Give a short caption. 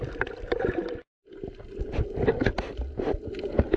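Muffled underwater sound of a camera held below the surface: water sloshing and gurgling with irregular knocks and bubble noises.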